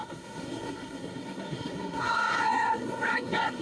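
BNSF freight train cars rolling past close by with a steady rumble and clatter. About two seconds in, a high voice shouts one long call over it, rising, holding and falling, followed by two short ones near the end.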